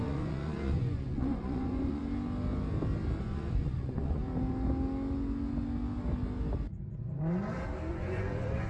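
A car engine revving and accelerating, its pitch climbing and falling several times, with a short break about seven seconds in.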